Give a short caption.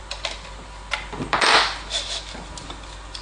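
Handling clicks and knocks as an anamorphic lens attachment is worked off a camera rig.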